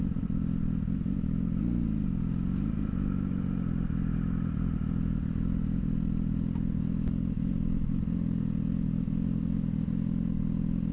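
Motorcycle engine running at low speed, its pitch dipping as the bike slows about one and a half seconds in and then picking back up and holding steady, with an occasional light clatter.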